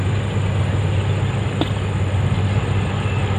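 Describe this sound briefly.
Steady low hum running without a break, with a constant high insect drone over it and a few faint clicks.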